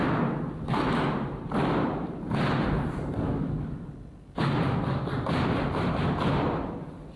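Seven heavy thuds, each dying away over about half a second: four evenly spaced about a second apart, a pause of about a second, then three more.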